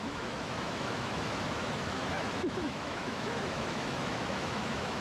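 Shallow mountain river rushing steadily over rocks, with one short brief sound a little under three seconds in.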